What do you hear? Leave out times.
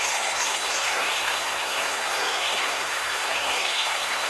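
Steady rush of a shallow forest stream over rocks.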